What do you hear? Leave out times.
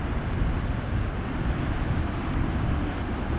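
Wind rumbling steadily on the microphone over the wash of ocean waves and surf.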